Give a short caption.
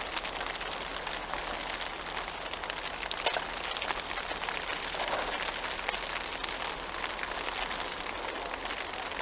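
Steady heavy rain falling, heard from under a bivvy.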